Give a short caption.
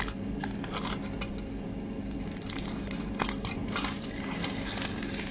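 Foil wrapper of a Kinder Surprise chocolate egg being peeled off by hand.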